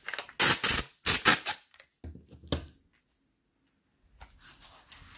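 Clear packing tape being pulled, torn and smoothed onto corrugated cardboard: a quick run of sharp crackling strokes, loudest about a half to one and a half seconds in. Then a brief dead silence and faint rustling.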